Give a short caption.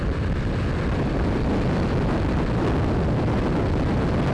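Motorcycle riding at speed: loud, steady wind buffeting on the microphone, with the engine and road noise underneath.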